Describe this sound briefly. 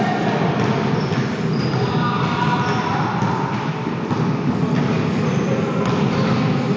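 Basketball play on a hardwood gym floor: the ball bouncing, short high-pitched sneaker squeaks and players' voices calling out over one another.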